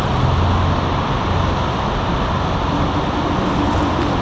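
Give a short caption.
Steady low rumble of a running vehicle or road traffic, with no distinct events.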